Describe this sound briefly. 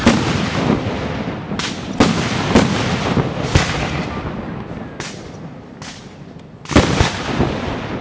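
Fireworks display: a rapid, dense run of aerial shell bangs with crackling between them.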